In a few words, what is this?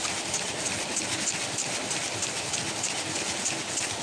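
fishing reel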